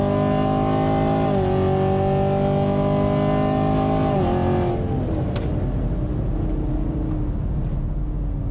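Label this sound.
car engine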